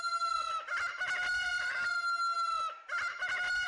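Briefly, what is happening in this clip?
Rooster crowing: about three long crows in a row, each held at a steady pitch.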